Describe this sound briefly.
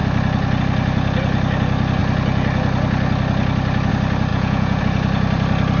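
Massey Ferguson GC1710 sub-compact tractor's diesel engine running steadily at constant speed while its backhoe is worked.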